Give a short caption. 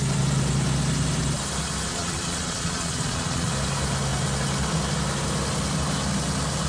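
Construction machinery running: a steady, engine-like hum that changes abruptly several times as the footage cuts from one machine to another.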